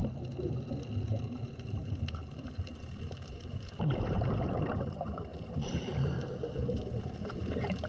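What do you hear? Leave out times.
Scuba diver breathing through a regulator underwater, heard through the camera housing. Long low bubbling exhalations alternate with short hissing inhalations, about three breaths.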